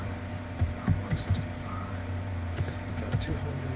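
Computer keyboard being typed on: a quick run of separate keystrokes, a pause, then a few more, over a steady low electrical hum.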